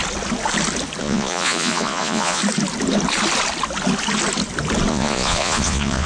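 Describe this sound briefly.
Kayak paddle strokes dipping and splashing in calm water, in a steady rhythm.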